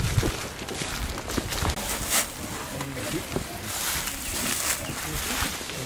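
Footsteps of a group of people walking, irregular steps and scuffs, with faint voices chatting in the background.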